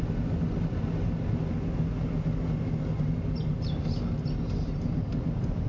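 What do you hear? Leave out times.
Vehicle engine and road noise heard from inside the cabin while driving: a steady low drone with a constant hum.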